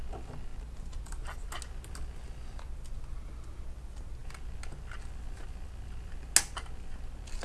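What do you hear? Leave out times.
Scattered light clicks and taps of a hand wire crimper and wire being worked into an insulated butt splice connector.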